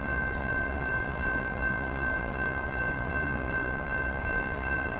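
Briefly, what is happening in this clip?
Railroad crossing bell ringing steadily with a pulsing ring, over the running noise of a Union Pacific local freight train rolling through and away.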